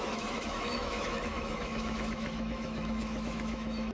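Loud, dense rushing noise from the film's soundtrack, with a steady low hum underneath and scattered clicks through it, cutting off abruptly at the end.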